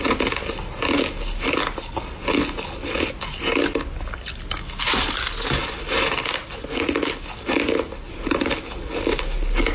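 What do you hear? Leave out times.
A person biting and chewing crushed ice close to the microphone, each bite a crisp crunch.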